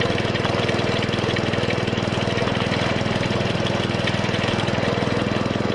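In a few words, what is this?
miniature locomotive engine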